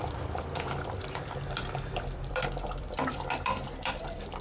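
Wet liquid sounds from a thick crab curry in a clay handi, over a low steady hum. Partway through come a handful of short sharp clicks or pops.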